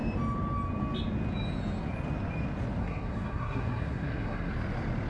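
Steady low rumble of busy street traffic, heavy vehicles running close by, with a few short thin high tones over it.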